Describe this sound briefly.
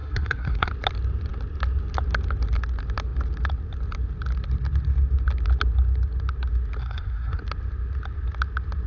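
Honda motorcycle riding slowly in heavy rain, heard from a camera on the bike: a steady low engine and wind rumble, with raindrops ticking on the camera throughout.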